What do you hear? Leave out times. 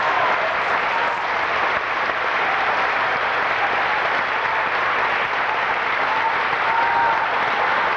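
Concert hall audience applauding steadily, the clapping starting as the final two-piano chord dies away.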